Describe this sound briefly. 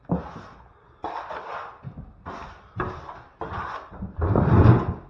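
Steel plastering trowel spreading wet skim plaster onto plasterboard and beads: a run of short scraping strokes, one after another.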